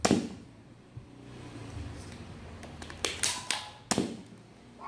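Foam dart blaster firing: one sharp pop just after the start, then a quick run of about four pops some three seconds in.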